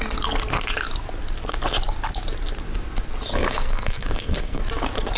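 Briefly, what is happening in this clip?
Close-up chewing of a sticky glutinous rice cake: many small, irregular wet clicks and smacks of the mouth.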